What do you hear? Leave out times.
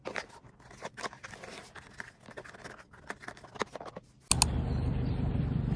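Light clicks, scrapes and rustles of wired earphones being wound up and set into a clear plastic case.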